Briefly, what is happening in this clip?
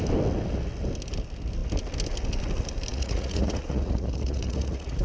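Yeti SB6 mountain bike rolling fast down a dirt trail: steady low rumble of wind buffeting the microphone and knobby tyres on dirt, with frequent small clicks and rattles from the bike over bumps.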